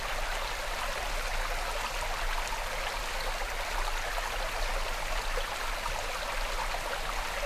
Forest stream New Zealand 02
Forest stream New Zealand
water, field-recording